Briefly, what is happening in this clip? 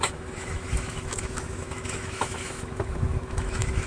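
An engine running steadily: a low drone with a constant hum over it. Short faint clicks and knocks come and go over it.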